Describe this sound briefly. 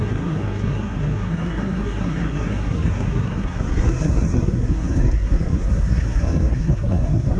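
Motorcycle engine running while riding a rough dirt track, with wind noise on the helmet-mounted microphone.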